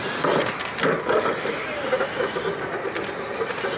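Radio-controlled monster trucks knocking against wooden ramps and the dirt track, with two loud sharp knocks about half a second and a second in and a smaller one just after. Then the trucks' motors whine with a wavering pitch as they drive on.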